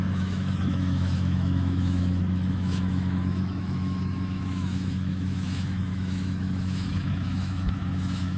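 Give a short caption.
Rice combine harvesters' diesel engines running steadily under load, a constant low drone.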